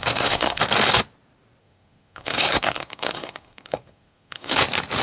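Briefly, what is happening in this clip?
Plastic Lego pieces of a burr puzzle being handled and fitted together: irregular bursts of rattling, scraping and clicking as the parts slide against one another, broken by short silent pauses.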